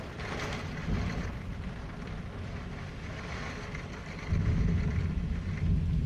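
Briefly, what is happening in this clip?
Severe thunderstorm: heavy rain and wind in a steady rushing wash that swells and eases.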